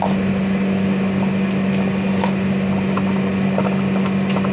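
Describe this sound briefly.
Spoon stirring thick banana bread batter in a bowl: irregular light clicks and scrapes of the spoon against the bowl over a steady low hum.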